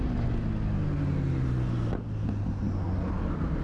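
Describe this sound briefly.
Motorcycle engine slowing down.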